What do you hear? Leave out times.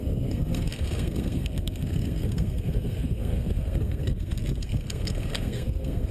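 Mountain bike rolling fast down a dirt singletrack, heard through a helmet camera: a steady low rush of wind on the microphone and tyres on loose dirt, with scattered clicks and rattles from the bike over bumps.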